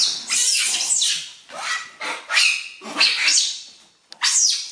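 Young macaques screeching: a run of about six short, high-pitched calls that mostly fall in pitch, with brief gaps between them.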